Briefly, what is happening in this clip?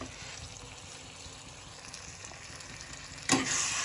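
Thick onion masala gravy sizzling in a metal frying pan while a flat steel spatula stirs it, scraping and clinking against the pan again and again.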